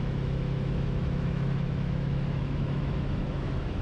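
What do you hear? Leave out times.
Kawasaki Z650's parallel-twin engine running steadily under way, with wind rushing over the microphone.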